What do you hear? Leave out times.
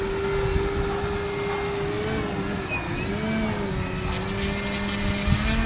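Motor and propeller of a 57-inch 3DHS Extra 330SC radio-control aerobatic plane in flight.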